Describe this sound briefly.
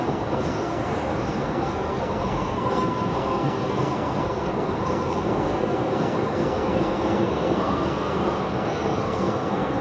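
Cabin noise of a Panama Metro Line 2 electric train running on its track: a steady rumble of wheels and running gear with a thin, steady whine above it.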